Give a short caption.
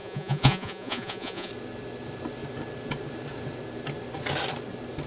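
Scattered small clicks and taps of plastic and metal as the M-Audio Fast Track Pro interface's plastic case and front-panel circuit board are handled.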